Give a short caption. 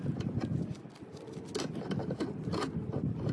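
Threaded black iron gas pipe being screwed together and tightened with a wrench: scattered metal clicks, clinks and scraping of the tool against the pipe.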